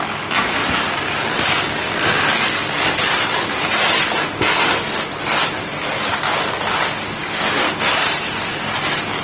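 Irregular scraping and rubbing noises, one or two a second, over a steady hiss.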